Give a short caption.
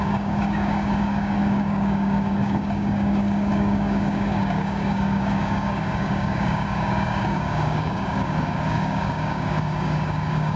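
Bucyrus-Erie 30-B pull shovel running steadily while it digs.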